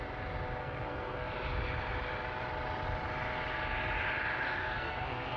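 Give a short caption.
Parked military helicopter with its turbine engines running on the ground: a steady whine under a rough low rumble, swelling and easing a few times.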